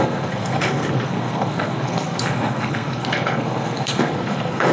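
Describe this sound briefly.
Rainwater dripping during a thunderstorm: irregular sharp drops landing over a faint hiss.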